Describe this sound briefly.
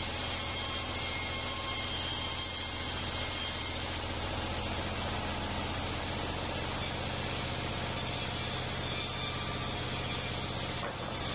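Large vertical band sawmill running steadily while sawing a durian-wood log.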